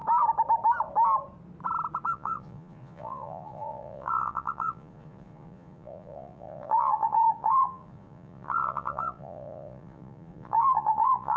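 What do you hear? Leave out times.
Zebra doves (perkutut) cooing.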